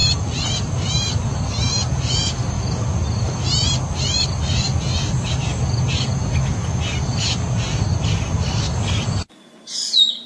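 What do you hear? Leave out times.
Long-tailed shrike calling.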